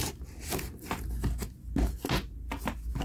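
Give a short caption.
Packing tape being slit and pulled off a small cardboard shipping box with a knife: a series of short, irregular scrapes and rips.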